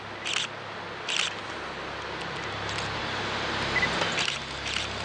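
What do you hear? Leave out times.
Diesel railcar engine of an approaching train, a low steady drone slowly growing louder, with several sharp clicks over it.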